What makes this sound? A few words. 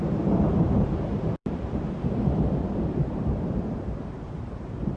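thunder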